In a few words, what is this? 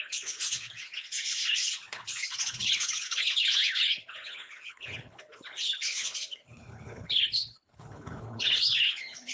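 budgie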